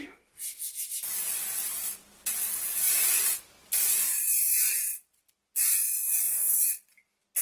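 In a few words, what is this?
spray can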